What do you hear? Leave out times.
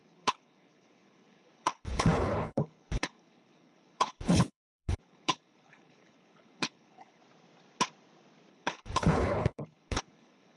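Beach racket paddles striking the ball in a fast rally.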